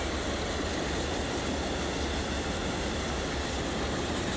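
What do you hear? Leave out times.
Freight train of covered hopper wagons, hauled by an electric locomotive, passing close by.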